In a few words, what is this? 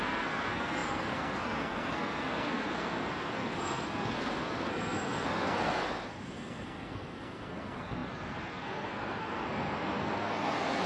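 traffic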